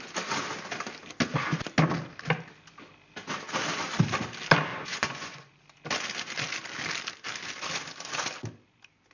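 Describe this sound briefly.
Food and kitchenware handled and set down on a wooden chopping board: a run of sharp knocks and clatters with stretches of rustling, as a plastic Nutribullet blender cup, a carton and a head of broccoli are put out.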